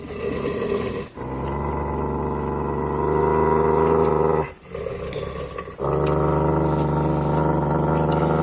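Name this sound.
dog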